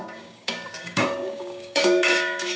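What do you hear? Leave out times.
A plastic slotted spatula scraping and knocking against a metal frying pan as cooked broccoli is scraped out into a colander.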